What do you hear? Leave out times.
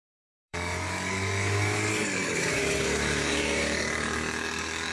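Izh two-stroke sidecar motorcycle riding up and passing close by.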